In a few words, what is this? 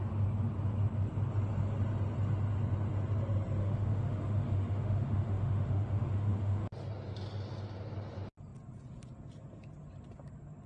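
cleaver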